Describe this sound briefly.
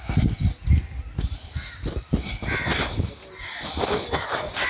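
Crows cawing, several harsh calls in a row.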